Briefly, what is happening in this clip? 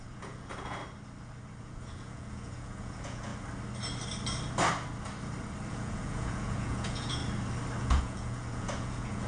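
Pots, pans and utensils clanking at a commercial gas range, a dozen or so sharp knocks scattered through, over a steady low hum.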